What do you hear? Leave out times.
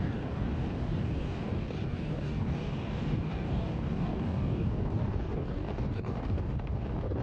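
Aprilia RSV4 RF's V4 engine at track speed, under heavy wind rush on the microphone.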